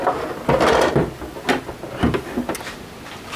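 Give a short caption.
Black plastic housing panels of a Philips automatic espresso machine being worked loose and lifted off by hand: irregular clicks, knocks and scraping of plastic on plastic.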